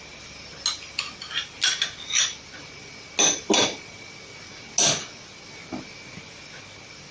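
Metal spoons clinking and tapping against a frying pan and small glass bowls as ingredients are spooned in and scraped off: a scattered series of sharp clinks, the loudest about five seconds in.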